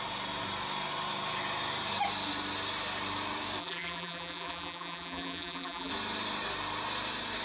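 A steady mechanical whir with an even hiss and a low hum. There is a brief faint squeak about two seconds in and another soon after.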